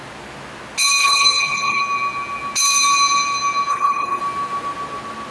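Small altar bell struck twice, about a second and a half apart, each stroke ringing on with a clear high tone that slowly fades. It is rung as the priest drinks from the chalice at communion.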